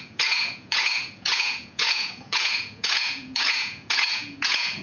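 A class of rhythm sticks tapped together in unison on a steady beat, about two clicks a second, each click with a short ring.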